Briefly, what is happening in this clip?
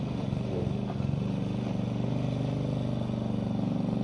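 Petrol walk-behind lawn mower engine running steadily at working speed as the mower is pushed through long grass.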